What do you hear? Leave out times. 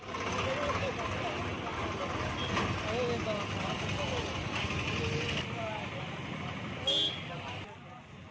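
Street noise of voices and passing traffic.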